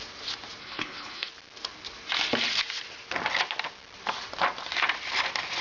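A folded sheet of A4 paper being unfolded by hand: scattered rustles and crackles of the paper, sparse at first and busier from about two seconds in.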